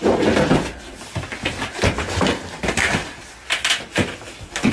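Irregular light knocks and scuffles from a ginger kitten scrambling and playing on foam floor mats beside a fabric playpen.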